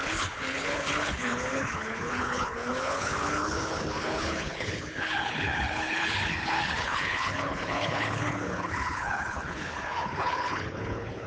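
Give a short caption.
Drift car sliding through a corner, its engine revving hard, rising and falling in repeated surges, while the tyres squeal as the wheels spin and slide sideways.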